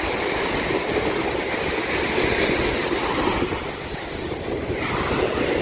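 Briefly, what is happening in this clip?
Ocean surf.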